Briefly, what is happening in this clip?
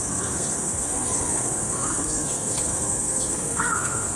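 Steady high-pitched drone of a summer cicada chorus.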